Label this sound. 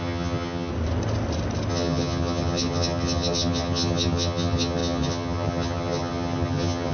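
metal rod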